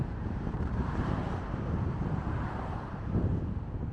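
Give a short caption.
Road and wind noise from a car driving along, with wind buffeting the microphone in an uneven low rumble.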